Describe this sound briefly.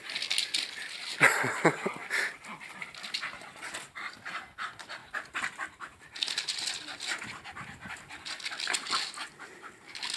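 Terrier-type dogs panting hard while scrabbling their claws against a tree trunk, with repeated short scraping and scratching clicks.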